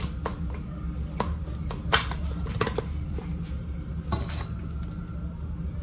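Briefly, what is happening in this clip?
Sauced rib pieces being shaken in a metal mixing bowl.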